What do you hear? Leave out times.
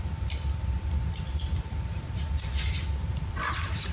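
Scalpel knife blade cutting into a paper photocopy on a cutting mat: a string of short, irregular scratchy strokes as small marks are trimmed out, over a steady low hum.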